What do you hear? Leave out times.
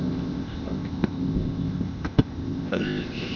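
Car cabin noise while driving: a steady low engine and road rumble, with a few light clicks.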